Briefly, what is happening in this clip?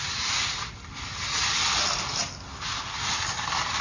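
A cardboard box of dry spaghetti is handled and tipped open, and the stiff dry noodles slide and scrape out of it into a pot. It makes a rustling, scraping noise with a few sharp clicks.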